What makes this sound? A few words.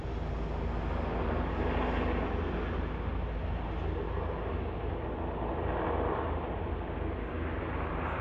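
traffic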